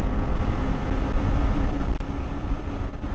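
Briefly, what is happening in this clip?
Snowmobile engine running while riding along a trail, its pitch rising and falling with the throttle.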